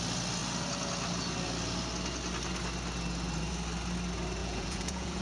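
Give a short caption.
Large farm tractor's diesel engine running steadily under load while pulling a multi-furrow reversible plough.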